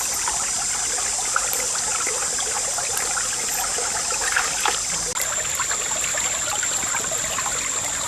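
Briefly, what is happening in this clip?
Shallow stream flowing and trickling steadily, with a few sharp knocks as fish are washed by hand in an aluminium bowl of water. A steady high hiss runs over it.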